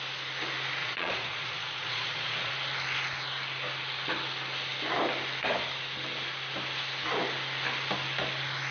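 Chopped onions, tomatoes and green chillies sizzling in oil in a nonstick kadai as a spatula stirs and scrapes through them, with a few sharp clicks of the spatula against the pan. A steady low hum runs underneath. The onion-tomato base is being cooked down for a prawn thokku.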